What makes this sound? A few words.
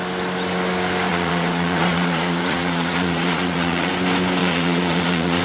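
engine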